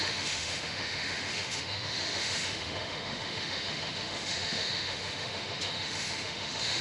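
A sailing yacht's inboard engine idling steadily, ready for leaving a berth.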